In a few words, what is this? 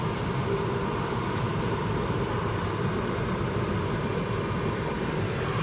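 car interior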